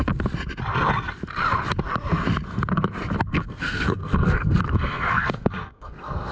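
Heavy panting breaths close to the microphone, mixed with scraping and knocking from handling gear on the motorcycle.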